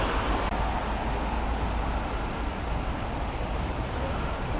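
Steady outdoor street ambience: a low wind rumble on the microphone with traffic noise from wet roads over it.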